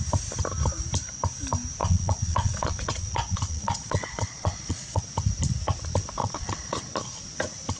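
Pestle pounding in a clay mortar, a steady run of sharp knocks with dull thuds, about three strikes a second.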